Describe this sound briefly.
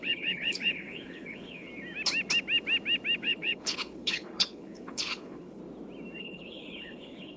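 Weasel giving sharp, high-pitched squeaks and chirps in irregular bursts.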